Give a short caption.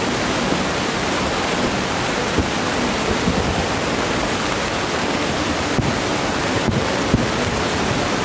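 A steady rushing noise.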